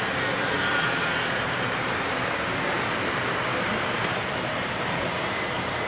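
Scratch-built foam RC airplane in flight, its motor and propeller giving a steady high whine over a broad hiss, with the pitch shifting slightly early on as the plane passes.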